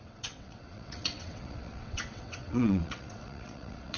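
A person eating salad with a fork: a few sharp, separate clicks of fork and mouth while chewing, and a brief voiced 'mm' sound about three seconds in.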